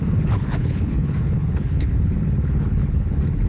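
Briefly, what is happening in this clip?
Small engine running steadily and close, a loud low drone, with a few short knocks and clatters over it.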